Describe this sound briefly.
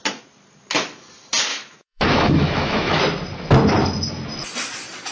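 Sharp knocks from a cat colliding with household things.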